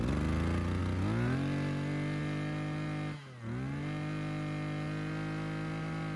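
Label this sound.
brush cutter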